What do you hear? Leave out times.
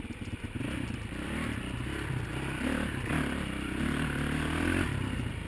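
Trials motorcycle engine running while riding a forest trail, the revs rising and falling several times with the throttle.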